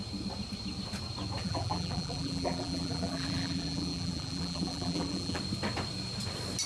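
Food grilling over a fire: a steady low rumble with many small crackles, a steady high tone throughout, and one sharp crack about six and a half seconds in.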